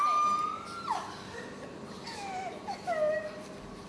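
A high, howl-like wailing cry sliding up and then down in pitch, loud for about the first second, followed by a few softer, shorter whining glides.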